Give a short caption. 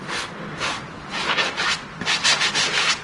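A sponge rubbing boiled linseed oil into a hand-carved elm bowl: repeated wiping strokes.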